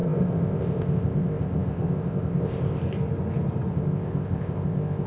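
Steady low rumbling hum, with a few faint light clicks about two and a half seconds in.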